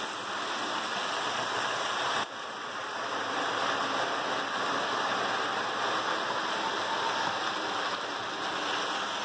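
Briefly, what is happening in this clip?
Postwar Lionel O-gauge toy trains running on three-rail track: a steady rolling rumble of wheels and motors.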